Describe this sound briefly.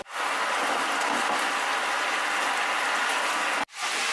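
A chef's knife cutting through a stack of flatbread wraps on a wooden chopping board, with scattered taps of the blade against the board.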